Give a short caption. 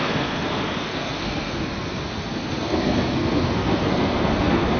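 Ocean surf washing through shallow, foamy water, the rush swelling and easing.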